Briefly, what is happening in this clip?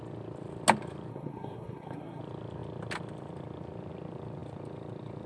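Small boat engine idling steadily.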